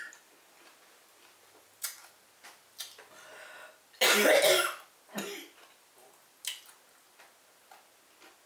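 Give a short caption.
Close-up mouth sounds of eating: small wet clicks and smacks from chewing.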